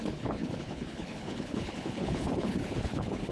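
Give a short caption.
Narrow-gauge train running along the track, its wheels clattering over the rail joints with many irregular clicks.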